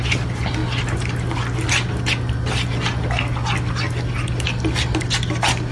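A spoon stirring thick tomato sauce with tomato paste in a pan: a run of short, irregular wet squelches and scrapes over a steady low hum.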